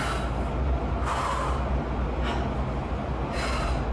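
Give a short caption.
A person breathing hard during crunches.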